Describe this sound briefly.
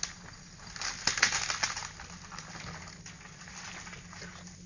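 A vehicle engine runs steadily while pulling on a strap hooked to an old house.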